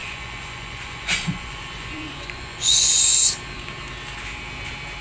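A hamster's short, harsh screech, a hiss-like squeal lasting under a second, near the middle; a faint click comes about a second before it.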